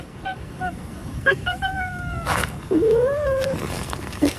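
Cats meowing: a few short chirping meows in the first couple of seconds, then long, drawn-out, wavering yowls from about three seconds in.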